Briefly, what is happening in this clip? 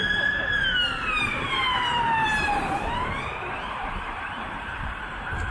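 Emergency vehicle siren in a wailing pattern, rising and falling in slow sweeps.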